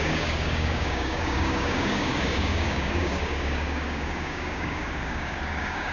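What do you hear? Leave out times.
Road traffic on a wet street: a steady low rumble of engines, with cars passing.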